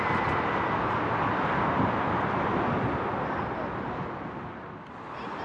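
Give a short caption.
Jet engines of a four-engine Airbus A340 climbing out after takeoff.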